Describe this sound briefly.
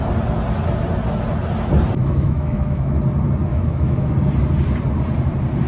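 Volvo 9600 buses running at highway speed: a steady low rumble of engine and tyres on the road.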